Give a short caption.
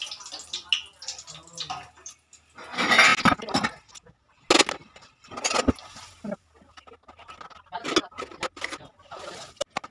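Hot oil sizzling in a kadai as a papad fries in a wire frying basket, with repeated sharp clinks and scrapes of the metal basket against the pan.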